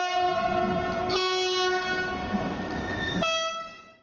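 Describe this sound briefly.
Train horns.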